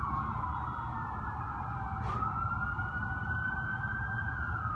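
A siren wailing slowly. Its pitch falls, rises again about two seconds in, then falls near the end.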